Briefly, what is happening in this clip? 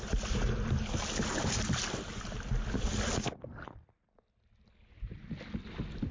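Sea water rushing and splashing against a camera held at the waterline of a moving sailboat.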